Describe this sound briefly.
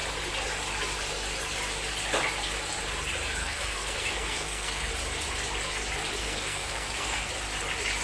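Steady running water splashing into standing water, an even, unbroken sound.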